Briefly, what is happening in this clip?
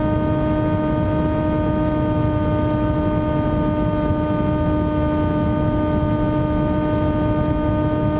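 Motor and propeller of a radio-controlled aircraft running at a steady throttle, heard from the onboard camera: a constant buzzing drone at one pitch over a steady low rushing noise.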